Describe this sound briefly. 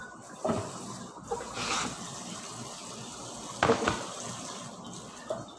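Kitchen tap running steadily into a sink while dishes are washed.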